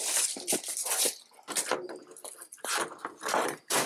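Irregular rustling, scraping and short knocks of handling: a small solar panel being set on a tractor canopy roof and its cord pulled out.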